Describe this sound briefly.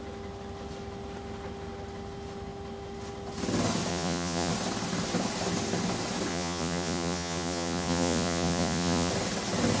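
Polymer Systems plastics granulator running.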